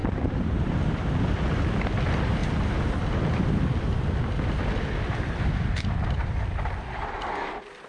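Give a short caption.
Wind buffeting the microphone of a helmet-mounted camera on a fast e-mountain-bike descent, mixed with the rumble of the tyres over the dirt trail and a few sharp knocks from the bike.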